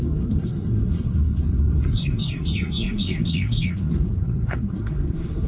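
A songbird singing a quick series of down-slurred whistled notes, about five a second, over a low steady rumble.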